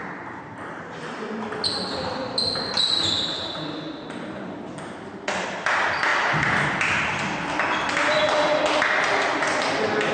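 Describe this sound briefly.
Table tennis balls clicking off bats and bouncing on tables, with many short ringing pings from several matches in a hall.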